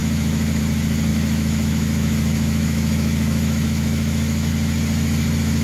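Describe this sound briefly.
Heavy diesel truck engine running steadily under load, heard from inside the cab while driving.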